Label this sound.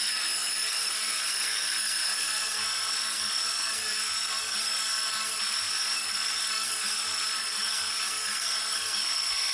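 rotary tool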